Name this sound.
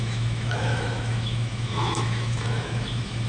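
breathing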